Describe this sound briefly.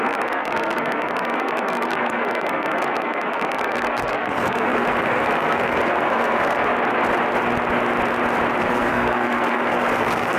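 Engine and propeller of a Grumman single-engine light airplane heard from inside the cabin in flight.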